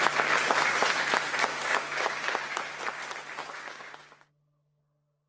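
Audience applauding, fading down and cutting off abruptly about four and a half seconds in, with a low steady tone underneath that lingers until the very end.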